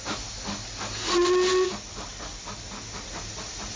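Narrow-gauge steam locomotive pulling away, its exhaust chuffing steadily at about four beats a second with a hiss of steam. About one and a half seconds in, the whistle gives one short blast, the loudest sound here.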